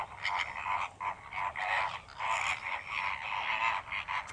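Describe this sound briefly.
A flock of greater flamingos calling: a dense, continuous chatter of many overlapping short, croaking calls that swells and eases slightly.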